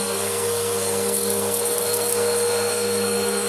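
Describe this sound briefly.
Two faint clicks.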